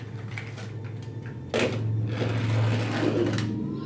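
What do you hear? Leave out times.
Plastic toys rattling and clattering.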